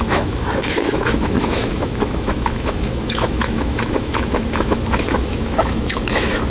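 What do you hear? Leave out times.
A person chewing a mouthful of creamy truffle mafaldine pasta with the mouth closed: soft, wet chewing and small mouth clicks, with a few louder clicks.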